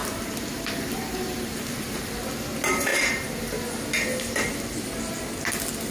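Whole spices (cumin, dried red chillies, bay leaves and cardamom) sizzling in hot oil in a kadhai, with about six sharp clinks and scrapes of a metal spatula against the pan, the loudest about three seconds in.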